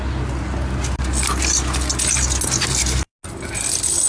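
Metal chain lead on a spotted hyena's collar clinking and rattling as the animal moves, over a steady low hum. The sound drops out briefly a little after three seconds in.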